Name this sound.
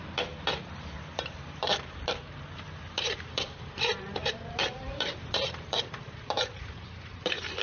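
wok stirring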